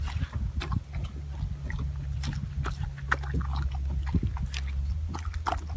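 Wirehaired vizsla chewing and biting watermelon flesh out of the rind, a quick irregular run of clicks and smacks over a steady low hum.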